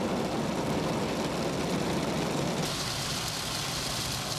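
Automatic drive-through car wash spraying water over the car, heard from inside the cabin: a steady rushing noise that turns thinner and hissier about three seconds in.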